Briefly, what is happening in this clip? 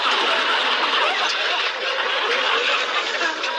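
Sitcom audience laughing after a punchline, a steady crowd of laughter.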